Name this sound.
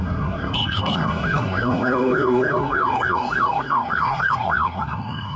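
siren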